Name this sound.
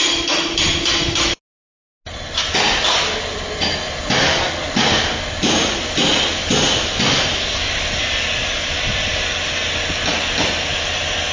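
hammer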